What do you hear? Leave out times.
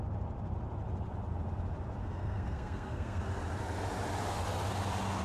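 2015 Volkswagen Touran driving at road speed.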